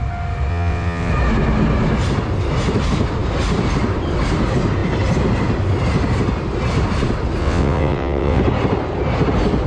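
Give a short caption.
JR Freight EF210 electric locomotive and a long train of container flatcars passing close by, the wheels clattering rhythmically over the rail joints.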